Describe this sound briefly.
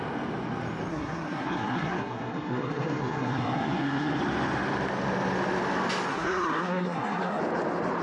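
Western Star semi truck hauling a grain hopper trailer approaches and passes close by.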